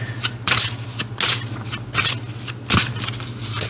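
Deck of astrology oracle cards being handled and shuffled by hand: a string of short, crisp card snaps at irregular intervals, about seven in four seconds, over a faint low hum.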